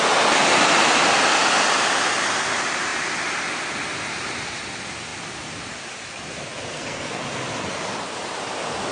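Ocean surf breaking and washing up a sandy beach: a steady rush of water that dies down past the middle and builds again toward the end as the next wave comes in.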